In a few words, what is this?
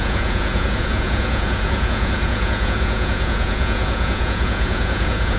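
car engine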